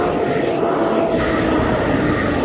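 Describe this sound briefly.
Wind buffeting the microphone of a camera moving along a road, with an engine drone over it whose pitch slowly falls throughout.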